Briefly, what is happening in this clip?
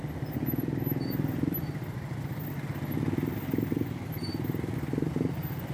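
Slow, congested road traffic: motorcycle and car engines running at low speed close by.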